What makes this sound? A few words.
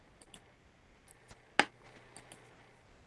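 computer mouse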